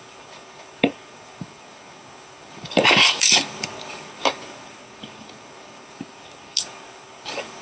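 Scattered sharp clicks and taps of a plastic gummy-candy mold being handled while a gelatin gummy piece is taken out of it, the loudest cluster about three seconds in.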